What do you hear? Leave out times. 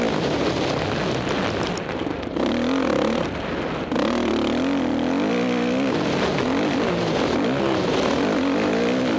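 Motocross bike engine heard close from an onboard camera, revving up and dropping off again and again as the rider works through the track's straights and corners.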